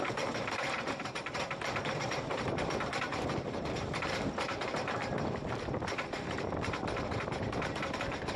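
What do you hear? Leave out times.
Wooden roller coaster train being hauled up its chain lift hill: a steady, rapid clatter of the lift chain and anti-rollback ratchet, with the cars rattling on the wooden track.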